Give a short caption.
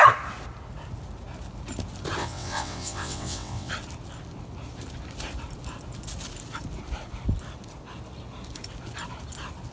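A dog giving short, sharp play barks to get a goat to chase it.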